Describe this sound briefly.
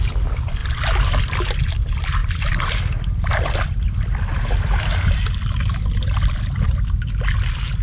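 Shallow water being scooped and bailed by hand, sloshing and trickling in irregular splashes over a steady low rumble.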